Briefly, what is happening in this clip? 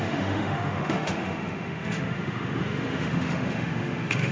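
A steady low motor hum.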